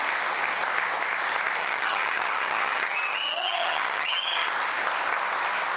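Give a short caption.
Audience applauding steadily.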